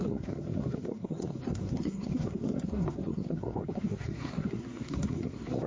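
Specialized Status 160 mountain bike clattering over rough trail: a dense, irregular run of knocks and rattles from tyres, frame and drivetrain, over a rushing noise.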